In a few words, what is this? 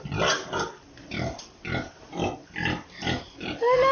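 animal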